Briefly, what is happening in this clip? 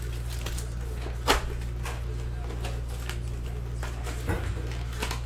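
Cardboard blaster box being opened and its foil card packs handled: a few sharp crinkles and taps over a steady low hum.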